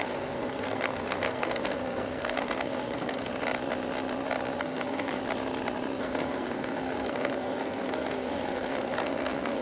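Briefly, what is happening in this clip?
A few short metallic clinks.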